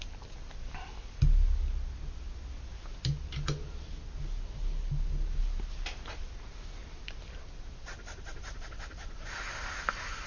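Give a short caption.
Small clicks and taps from handling an e-liquid bottle and a dripper atomizer.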